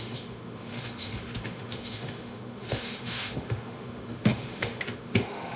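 Scattered light clicks, taps and short rustles of hands handling a foam sleeve on a rod and a PVC pipe arm, over a faint steady low hum.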